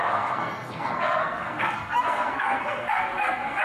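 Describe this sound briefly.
A dog yipping and barking over and over.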